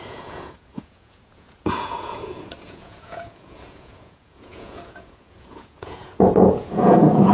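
Thick cornbread batter scraped out of a glass mixing bowl into a cast-iron skillet: a few soft scrapes and plops, then a louder stretch of spatula scraping and smearing in the pan near the end.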